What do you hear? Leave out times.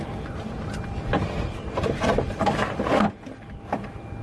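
Scattered knocks and clicks from handling around the car.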